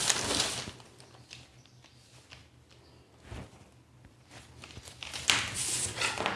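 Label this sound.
paper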